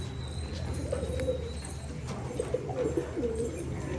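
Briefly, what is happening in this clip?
Domestic pigeons cooing, low warbling calls following one another.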